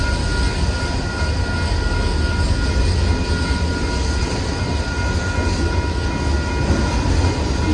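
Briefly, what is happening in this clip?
Mixed freight train cars rolling past at close range: a steady heavy rumble and rattle of wheels on rail, with faint steady high tones riding over it.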